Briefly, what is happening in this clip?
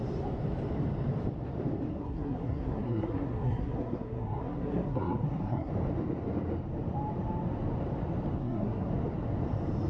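Electric train running, heard from inside the driver's cab: a steady rumble of wheels on rail.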